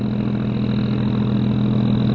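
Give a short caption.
Twin inboard engines of a large river cargo boat running steadily as it passes close by: a low, even hum with a thin high whine, growing louder throughout.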